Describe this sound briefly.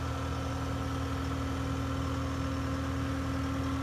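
Caterpillar 239D compact track loader's four-cylinder diesel engine idling steadily, a constant low drone with a steady hum.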